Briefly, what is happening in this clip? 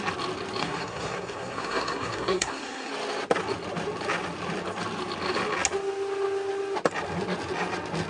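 Silhouette Cameo cutting plotter running a cut job on masking vinyl: its motors whir and buzz in shifting pitches as the blade carriage travels across and the rollers feed the sheet.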